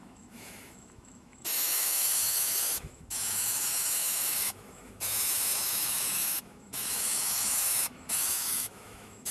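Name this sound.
aerosol spray can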